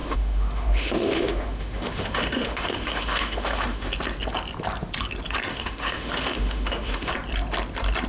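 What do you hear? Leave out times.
Close-up wet chewing and slurping of clam noodle soup, eaten from a spoon and chopsticks.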